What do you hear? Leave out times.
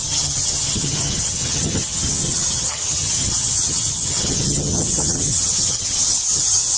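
Homemade motor-driven grass cutter running steadily with a high whir, its pitch wavering slightly under load.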